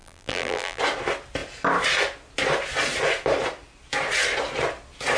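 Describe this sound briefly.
Knife and fingers working crumbly biscuit-dough mix in a plastic mixing bowl. It comes as spells of gritty scraping and rustling with a few sharp knocks against the bowl, as the wet egg mix is cut into the buttery crumbs to bring the dough together.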